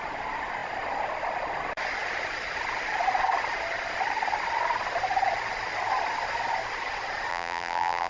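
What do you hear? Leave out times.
A large flock of sandhill cranes calling together: a dense, continuous chorus of many overlapping calls.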